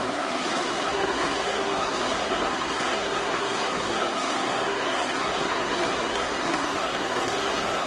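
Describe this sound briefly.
Steady mechanical running of a film projector, a constant whir with a faint regular beat and no change throughout.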